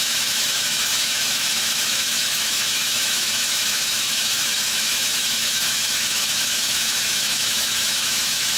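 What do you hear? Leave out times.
Battered chicken wings frying in a deep fryer: a steady, even sizzle of hot oil.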